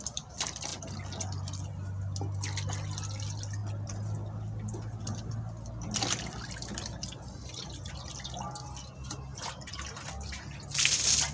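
Carrots being rinsed by hand in a metal pot of water: small splashes and drips, then a louder splash as the water is tossed out of the pot near the end.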